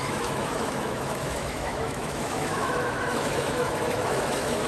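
Steady splashing and lapping of swimming-pool water as children swim through it.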